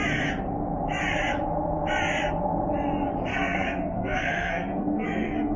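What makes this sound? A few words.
crow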